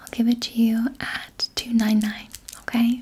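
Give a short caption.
A woman's soft, whispery speech close to the microphone, broken up by small clicks.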